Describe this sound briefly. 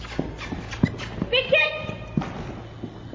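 A cantering horse's hoofbeats thudding on the sand footing of a large indoor arena, under a voice that comes and goes several times.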